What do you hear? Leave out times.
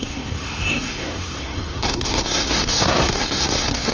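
Self-shielded flux-cored arc welding with a Lincoln Power MIG 210 MP: the arc crackles steadily as a weave bead fills a gap in the railing joint.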